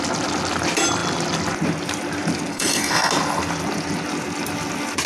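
A spatula stirs a thick chilli curry of palm-fruit pieces in a metal kadai over a steady sizzle. Sharp scrapes and clinks of the spatula against the pan come about a second in, twice around three seconds, and again near the end.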